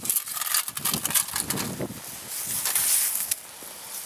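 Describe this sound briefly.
Scraping, clicking and clattering as a bent strip of rusty sheet metal crusted with mussel shells is hauled out of the water on a magnet and put down on paving.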